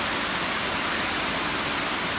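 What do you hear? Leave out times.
Small waterfalls spilling over mossy rocks into a shallow pool, a steady rushing splash of water.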